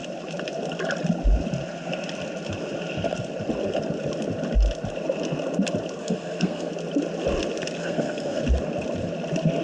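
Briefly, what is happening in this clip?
Underwater ambience picked up by a camera in its waterproof housing on the seabed: a steady, muffled wash of moving water with irregular clicks and crackles and a few low thumps.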